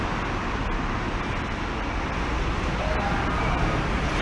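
Steady city street noise, mostly traffic, with faint voices briefly about three seconds in.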